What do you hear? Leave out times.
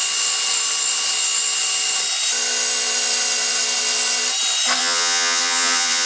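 Sieg benchtop milling machine running an end mill through a steel workpiece: a steady motor and spindle whine over the hiss of the cut. It shifts in pitch or breaks off and starts again several times.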